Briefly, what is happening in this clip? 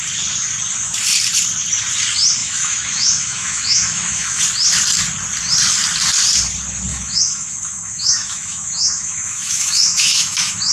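Forest insect chorus.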